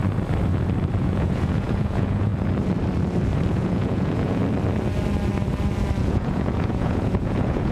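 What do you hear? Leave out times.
Multirotor drone's motors and propellers buzzing steadily in flight, a hum whose pitch wavers slightly over a broad rushing hiss, with wind on the microphone.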